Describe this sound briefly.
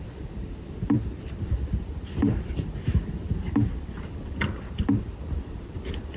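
Maple sap dripping from a freshly set plastic spile into an empty plastic bucket.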